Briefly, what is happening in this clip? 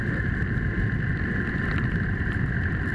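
A vehicle driving steadily along a road: continuous engine and tyre rumble with a constant high whine running through it.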